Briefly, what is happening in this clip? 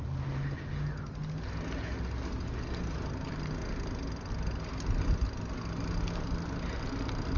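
A vehicle engine running, its pitch shifting now and then, over a low rumble.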